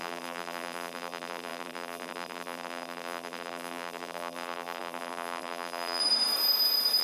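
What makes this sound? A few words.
train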